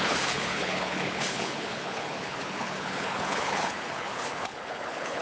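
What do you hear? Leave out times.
Steady noise of road traffic.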